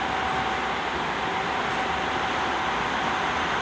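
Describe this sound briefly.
Running noise of a Tobu 20070 series commuter train heard from inside the passenger car: a steady rumble and rush of wheels on rail.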